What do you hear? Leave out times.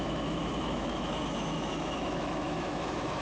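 MÁV M41 'Csörgő' diesel-hydraulic locomotive running with a passenger train past.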